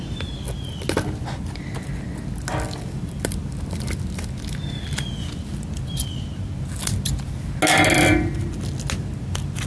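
Plastic shrink-wrap being slit and torn off a CD album box: scattered light clicks and rustles, with one louder burst of crinkling, tearing plastic about seven and a half seconds in.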